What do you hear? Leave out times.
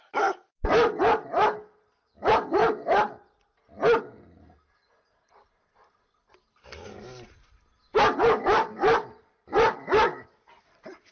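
Several dogs, among them a pug, a basset hound and a German Shepherd-type dog, barking in turn.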